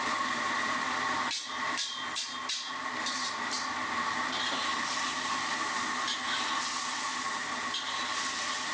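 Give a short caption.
Stir-frying mantis shrimp in a steel wok: a metal spatula clanks and scrapes against the wok several times over the steady rushing noise of the wok burner.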